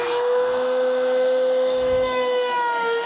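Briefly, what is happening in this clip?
Small trim router running at full speed, a steady high whine, routing a hinge mortise in a wooden cabinet frame.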